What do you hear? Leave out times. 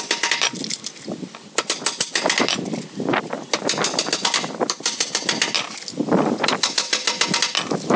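Cordless impact driver driving screws into wooden boards.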